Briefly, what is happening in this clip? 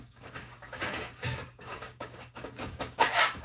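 Irregular knocks, clinks and scraping of small objects being handled and rummaged through on a workbench, with a steady low hum underneath.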